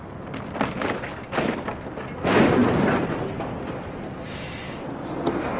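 Vehicles colliding in a highway pileup on snow: a couple of sharp knocks, then a loud impact about two and a half seconds in, over a steady outdoor noise of wind and traffic.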